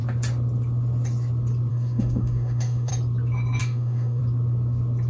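A steady low hum with scattered soft clicks and taps of a utensil in a glass bowl of ramen noodles, and a short light clink against the glass about three and a half seconds in.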